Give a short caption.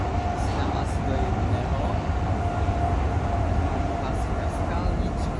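Inside a moving metro train.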